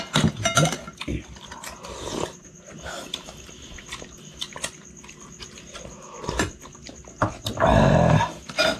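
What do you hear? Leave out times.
Noisy eating of a crab and soup meal: spoons, fingers and crab shells clicking and scraping on plates, with slurping and chewing sounds.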